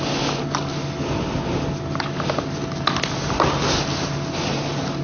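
A replacement main fuse is pushed into a motorcycle's fuse box by gloved hands: several sharp plastic clicks, the loudest about two and a half to three and a half seconds in, with handling rustle between them. A steady low hum runs underneath.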